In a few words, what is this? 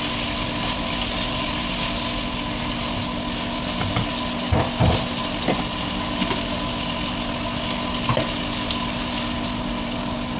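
frying food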